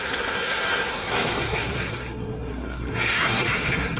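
Cordless drill spinning the crankshaft of a 196cc Honda-clone single-cylinder engine by its flywheel nut, turning the freshly unseized engine over with its cylinder head off. A steady whir that shifts to a lower, heavier running sound about a second in.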